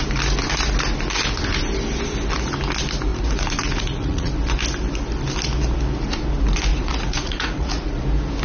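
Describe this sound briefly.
Foil-lined plastic pouch of Nestlé Everyday milk powder being crinkled and torn open by hand.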